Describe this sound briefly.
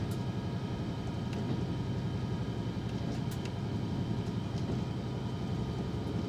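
Diesel railcar running steadily, heard from inside the front cab: an even rumble of engine and wheels on rail with several constant humming tones.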